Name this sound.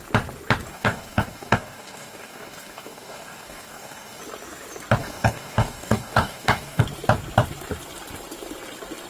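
cleaver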